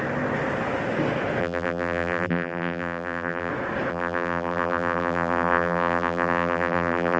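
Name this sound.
truck engine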